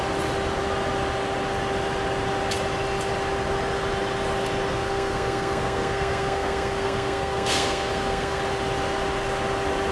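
Tamglass ProConvection glass tempering furnace running: a steady fan hum with a constant whine. A short hiss about seven and a half seconds in.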